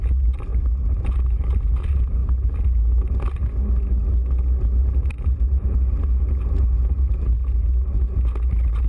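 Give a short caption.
Wind buffeting and a steady low rumble on a bike-mounted action camera's microphone while riding a mountain bike down a dirt singletrack, with frequent small knocks and rattles from the bike jolting over the rough trail.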